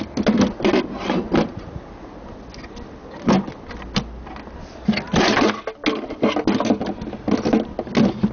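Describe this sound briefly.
Irregular clatter of objects being handled close to the microphone: bursts of clicks, knocks and light metallic rattling with short pauses between them.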